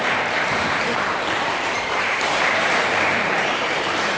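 Spectators applauding in a large hall, with some voices mixed in.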